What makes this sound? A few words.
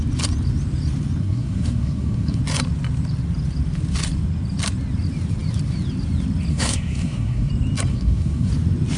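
fodder cutting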